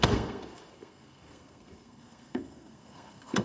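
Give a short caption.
A wooden French window being unlatched and swung open.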